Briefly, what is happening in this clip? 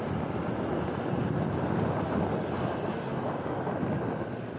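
Wind rushing over the microphone on a moving motorcycle.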